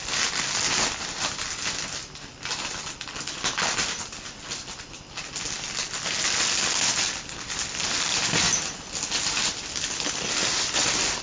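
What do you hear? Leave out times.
Thin clear plastic bag crinkling and rustling as it is pulled off a fabric backpack.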